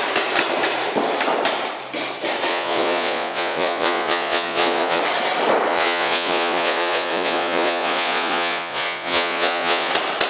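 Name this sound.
paintball marker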